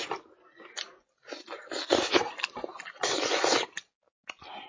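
Close-miked chewing of buffalo innards curry with rice, in irregular wet, crunchy bursts, the loudest in the middle.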